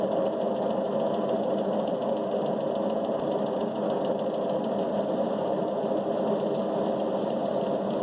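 Paddy thresher running steadily: a fast, even rattle and hum from its spinning drum as bundles of rice stalks are held against it to strip the grain.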